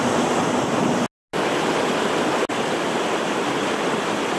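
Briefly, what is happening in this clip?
Steady rush of heavy white water from the Låtefossen twin waterfall, which falls 165 metres.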